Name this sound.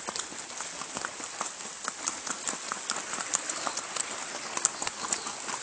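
horse hooves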